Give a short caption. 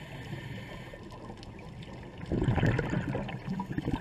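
Scuba breathing through a regulator underwater.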